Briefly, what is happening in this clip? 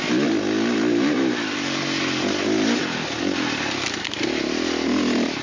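Dirt bike engine heard from on board while racing, its pitch rising and falling continually as the rider works the throttle through the gears, with several brief drops in revs.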